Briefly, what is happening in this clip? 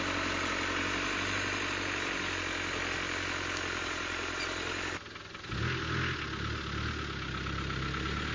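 Tracked Land Rover's engine running steadily as the vehicle is tested on its tracks.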